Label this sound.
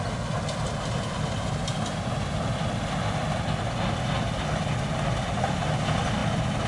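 combine harvester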